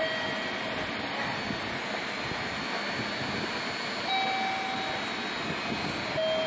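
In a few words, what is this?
chime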